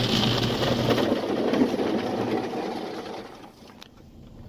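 Water from a roadside waterfall pouring and drumming onto a car's roof and windshield, heard from inside the cabin. It is loudest for the first three seconds, then fades away as the car comes out from under it.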